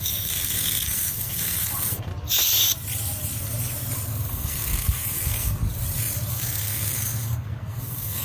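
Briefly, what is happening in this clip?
Homemade spray-paint bottle hissing as paint is sprayed from its nozzle in bursts.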